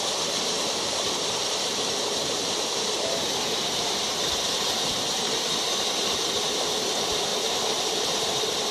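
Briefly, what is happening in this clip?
Steady rush of a fast, rocky mountain stream.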